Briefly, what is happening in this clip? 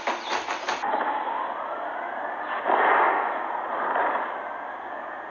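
Hydraulic humanoid robot (Boston Dynamics Atlas) jumping between boxes.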